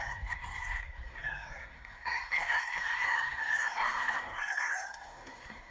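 Several gamecocks crowing, their calls overlapping one another.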